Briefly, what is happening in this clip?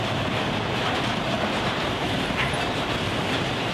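Intermodal freight train's container wagons rolling past, a loud steady rumble of steel wheels on rail with scattered clicks and clacks.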